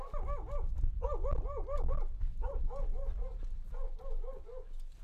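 Dog on a leash giving short, high yips over and over, in quick runs of four or five at about four a second, each run broken by a short pause.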